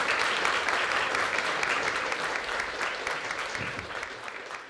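Audience applauding: a dense spread of hand claps that thins out gradually toward the end.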